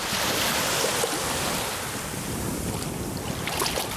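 Wind buffeting the microphone over sea water lapping and sloshing, with a few small splashes.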